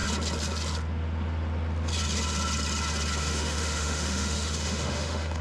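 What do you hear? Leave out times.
Kioti DK40se tractor's diesel engine running steadily, driving a Woodland Mills WG24 PTO stump grinder.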